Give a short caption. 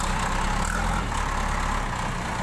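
JCB backhoe loader's diesel engine running steadily under load as the front bucket scoops and lifts soil.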